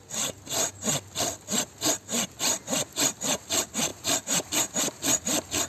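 Silky Gomboy Curve folding pull saw with a 240 mm curved blade sawing back and forth through a fallen branch about 5–6 cm thick. The strokes are quick, even and rasping, about four a second. The saw clears the most sawdust on the pull stroke.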